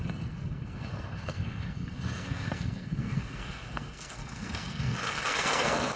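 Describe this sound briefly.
Wind buffeting the microphone over rushing water.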